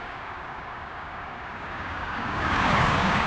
Nærum, Denmark - Vehicles on highway
Recording of vehicles passing on highway under a concrete overpass/bridge. MS recording with a Zoom H5 and the MSH-6 head. Figure 8 microphone oriented parallel to the road. Converted to stereo. No extra processing.
Danmark, 7 October